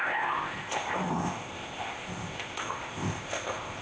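Laptop keys clicking a few times, spaced out, over quiet room tone. A short voice is heard at the very start, and brief faint vocal sounds come in between the clicks.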